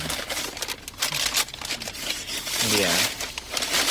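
Crinkling and rustling, with a few sharp crackles about a second in.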